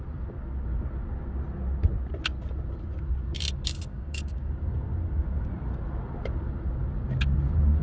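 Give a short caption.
Hot glue gun and clear plastic bottle being handled as glue is run around the bottle neck: scattered small clicks and short plastic crinkles.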